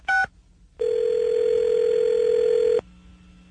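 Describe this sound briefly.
Telephone line audio: the last touch-tone keypad beep of a number being dialled.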